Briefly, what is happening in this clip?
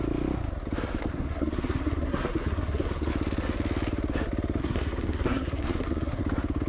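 Yamaha YZ250F dirt bike's single-cylinder four-stroke engine, heard from the rider's helmet while riding, its note rising and falling with the throttle and holding steady in stretches. The bike clatters and knocks over rough trail throughout.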